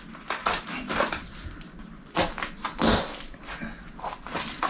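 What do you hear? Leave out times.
Small scissors snipping and picking at silver tape wrapped round the capped end of a PVC pipe, with the tape crinkling and tearing in irregular bursts.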